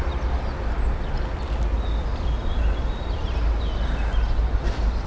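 Wind rumbling on the microphone during a walk, with footsteps on paving and a few faint high bird chirps around the middle.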